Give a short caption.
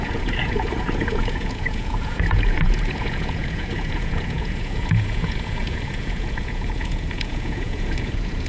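Underwater ambience picked up by an action camera sealed in its waterproof housing.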